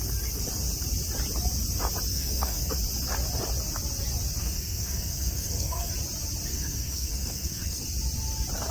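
Summer cicadas buzzing in a dense, steady chorus over a low rumble of city traffic, with a few short soft clicks in the first half, typical of deer tearing grass as they graze.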